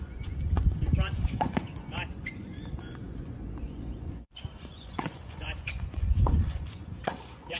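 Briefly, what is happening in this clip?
Tennis balls struck with rackets in a fast volley rally on an outdoor hard court.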